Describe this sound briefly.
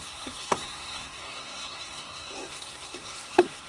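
Ground meat and chopped vegetables sizzling as they fry in a pan, stirred and turned with a spatula and chopsticks, with irregular sharp taps of the utensils against the pan.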